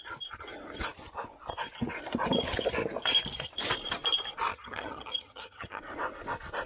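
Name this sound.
dog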